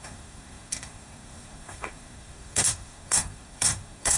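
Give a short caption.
Blacksmith's hand hammer striking a small red-hot steel heart on an anvil.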